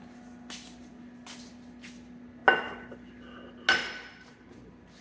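Two sharp metallic clanks of kitchenware set down on a counter, about a second apart, each ringing briefly. A faint steady hum lies under them.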